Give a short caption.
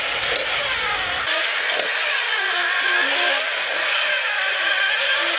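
Battery-powered Masters of the Universe Spydor toy walking.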